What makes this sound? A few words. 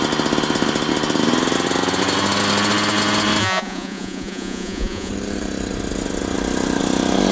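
motorcycle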